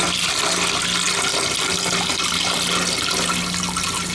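Water pouring in a steady stream from a gallon plastic jug into the stainless-steel reservoir of a top-load water dispenser, splashing onto the metal. Fresh water going in to rinse out the vinegar cleaning solution.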